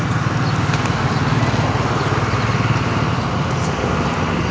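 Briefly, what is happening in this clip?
An engine running steadily with a low hum.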